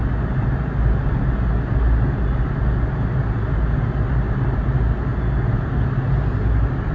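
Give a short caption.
Steady low hum and hiss of background room noise, unchanging throughout.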